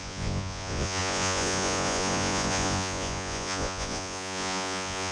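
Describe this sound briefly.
Sea waves surging and washing over jetty rocks.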